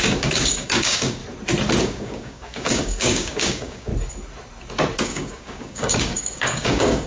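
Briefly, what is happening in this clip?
A corgi scrambling up and over a wood-and-plastic-mesh baby gate.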